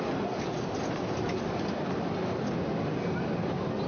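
A San Francisco cable car being turned on the Powell Street turntable, a steady loud rumble of its wheels and the turntable with scattered metallic clicks.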